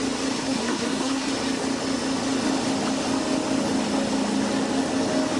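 Air hissing and bubbling up through water from a leak in a pressurized radiator core under a submerged leak test, over a steady machine hum with a fast pulse.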